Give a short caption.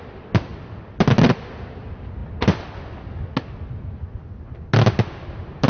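Daytime fireworks.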